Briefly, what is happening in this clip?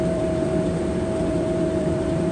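Towboat's engines running with a steady drone and a constant whine.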